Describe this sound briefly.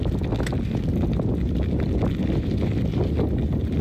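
Wind buffeting the microphone of a camera on a moving road bicycle, with the tyres rumbling steadily over rough asphalt. Scattered light clicks and rattles run through it.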